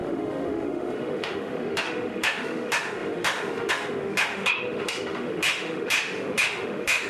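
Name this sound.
forging hammer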